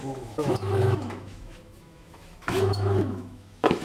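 Tefal Dual Home Baker bread maker's motor running in short bursts of about half a second, roughly every two seconds, each with a sharp start; a sharp click near the end.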